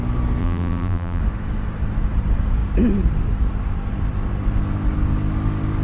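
Vitacci XMT 250 motorcycle engine running steadily at cruising speed, around 50 to 60 mph, under heavy wind rumble on the helmet microphone.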